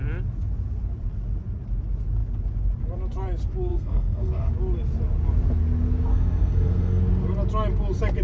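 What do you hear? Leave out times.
VW Caddy's swapped-in 1.9 TDI PD150 four-cylinder diesel heard from inside the cab, pulling hard.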